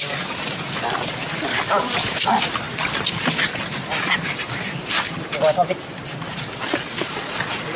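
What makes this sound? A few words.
monkey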